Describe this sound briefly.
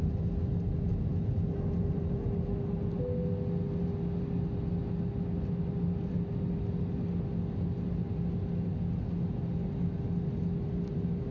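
Steady cabin noise inside an Airbus A320 on descent: a low engine drone with a constant hum, over the rush of airflow past the fuselage.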